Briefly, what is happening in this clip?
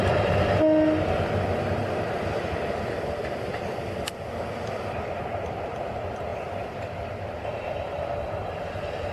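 Class 60 diesel locomotive working under power as it passes, its eight-cylinder Mirrlees engine loud and steady.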